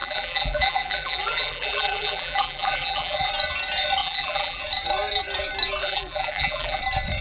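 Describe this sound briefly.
A herd of goats with bells on.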